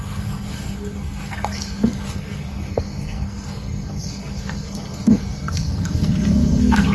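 Water sloshing and splashing in a plastic tub as a wet husky shifts its paws, growing louder near the end, with a single sharp knock about five seconds in.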